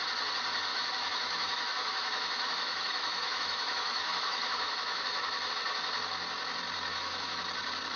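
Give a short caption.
Milling machine running with an end mill cutting a recess into the face of a metal flywheel.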